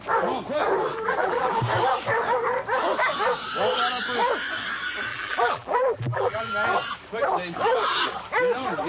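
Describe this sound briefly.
A pack of hog-hunting dogs barking and baying without a break, many short overlapping barks and yips at a wild boar held at bay in the brush.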